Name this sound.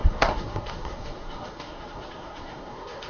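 hand tools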